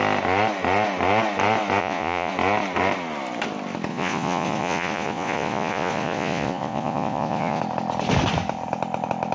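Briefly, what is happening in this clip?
Home-built 070-type chainsaw cutting through a sengon tree trunk, its engine labouring with a wavering pitch.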